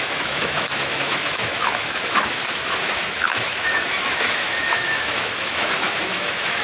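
Eating sounds: scattered small clicks and smacks of chewing and tearing food with the fingers, over a steady hiss.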